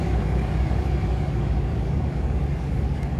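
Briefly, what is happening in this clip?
Road traffic.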